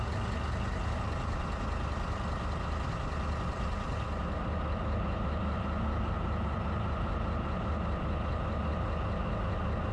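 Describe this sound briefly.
MTU Friedrichshafen 20V4000 twenty-cylinder V diesel prime mover of a CRRC SDA1 locomotive, running steadily and loudly, heard from right beside it in the engine room.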